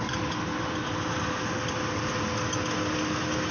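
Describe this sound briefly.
A moving road vehicle heard from inside its cabin: a steady engine hum over road and wind noise.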